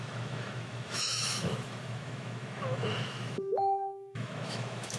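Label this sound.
room tone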